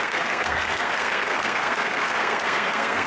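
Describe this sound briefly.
A large audience applauding steadily and at length.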